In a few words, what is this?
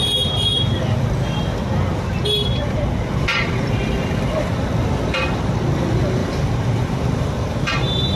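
police siren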